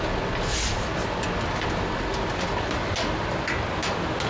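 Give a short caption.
Light, irregular clicks and taps of cables and plastic parts being handled at the back of a PC case, about a dozen small ticks.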